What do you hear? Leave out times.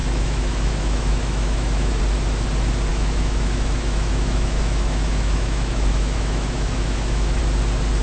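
Welding arcs hissing steadily and evenly, with a steady low hum underneath.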